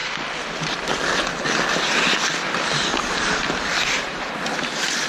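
Ice hockey skates scraping and carving the ice, with scattered stick and puck clicks, as play starts from a faceoff; a sharp clack at the very start as the puck is dropped and the sticks meet.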